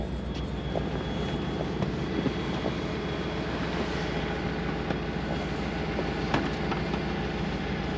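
A vehicle running steadily: a continuous low engine hum with road noise and a few light knocks and clicks.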